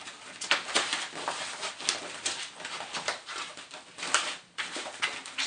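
Rustling and scraping of a stiff white light-tent backdrop being rolled and tucked by hand over the tent's frame bar, with irregular sharp crinkles and knocks.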